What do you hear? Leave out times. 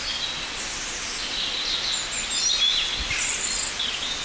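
Several birds singing and chirping: many short, high twittering calls and trills, coming in clusters, over a faint steady hiss.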